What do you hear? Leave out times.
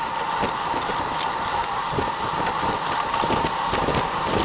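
Riding noise from road bicycles rolling along an asphalt road, heard from a camera on a moving bike: a steady rush of tyres and air with a constant hum, peppered with frequent small knocks from bumps in the road.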